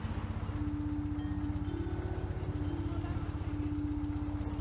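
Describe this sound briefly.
Big touring motorcycle's engine idling at a standstill, a steady, even, fast low pulse.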